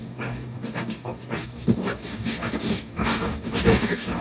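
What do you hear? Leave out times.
Charcoal pencil scratching on drawing paper in many short, quick strokes, some louder than others.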